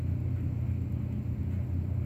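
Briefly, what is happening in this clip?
A steady low mechanical rumble with a constant hum in it, even in level throughout, with a few faint clicks.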